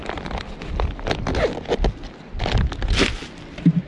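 Irregular rustling and crinkling with light knocks, from a soft tackle pouch and plastic bags being handled and packed into a plastic cooler.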